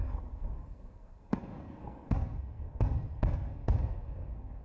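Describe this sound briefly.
Aerial firework shells going off in the night sky.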